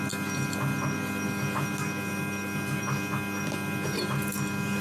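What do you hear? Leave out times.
Steady electrical mains hum from the repair bench, a stack of unchanging tones.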